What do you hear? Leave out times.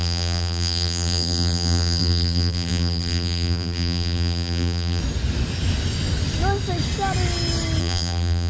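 Freight train's autoracks and boxcars rolling past at close range: a steady low rumble of steel wheels on rail.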